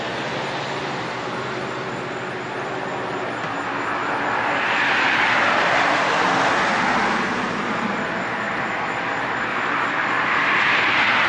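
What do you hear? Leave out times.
Cars driving past on a road: a steady wash of traffic.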